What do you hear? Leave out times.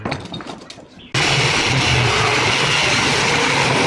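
Handheld angle grinder with a sanding disc sanding curved bent-wood chair strips.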